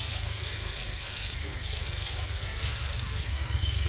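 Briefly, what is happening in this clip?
Insects trilling steadily in several high-pitched tones over a low rumble.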